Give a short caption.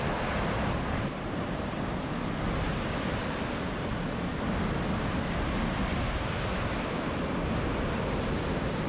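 Ocean surf washing steadily against the shore, with wind noise on the microphone.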